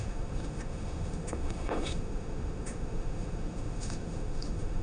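Hands opening a small plastic putty container and squishing the putty, with scattered small crackles and one sharp plastic click about one and a half seconds in.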